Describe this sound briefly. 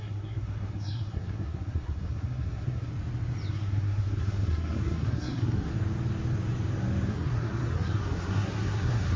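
A steady low rumble outdoors.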